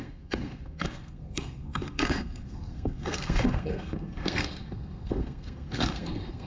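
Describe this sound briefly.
Terracotta clay pot being broken apart.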